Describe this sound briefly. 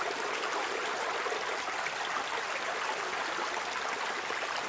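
Field recording of rain falling on pavement: a steady, even hiss of drops and trickling water. The low end is filtered away by EQ.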